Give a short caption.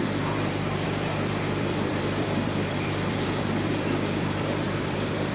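Steady hum of an aquarium air pump with water bubbling from the airlines that drive the fry hatchery boxes, constant throughout.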